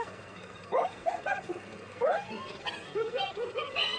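A group of spotted hyenas giggling: short, rising, pitched whoops in quick overlapping series from several animals, with bursts about a second in, again past the two-second mark and near the end. The giggling is a sign of nervous energy and excitement over food, not of enjoyment.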